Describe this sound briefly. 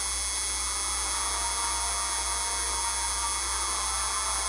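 Steady electrical hum with an even hiss, with no change in level.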